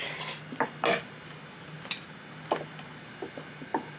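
Eating utensils knocking on tableware: a metal spoon and chopsticks click several times against a wooden cutting board and a glass dish, with one sharp knock about a second in.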